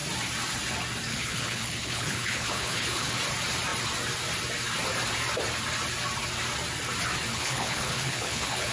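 Water pouring steadily from a plastic bucket into a glass aquarium tank.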